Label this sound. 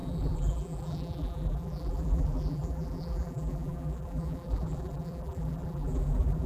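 breathing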